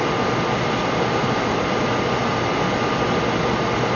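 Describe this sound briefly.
Steady fan noise, an even hum and hiss with a thin steady whine running through it.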